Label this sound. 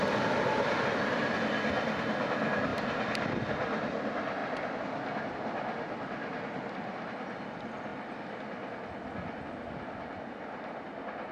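freight train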